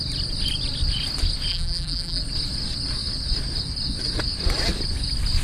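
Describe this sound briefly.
Insects trilling: one steady, high, rapidly pulsing note that runs on unbroken, over a low rumble.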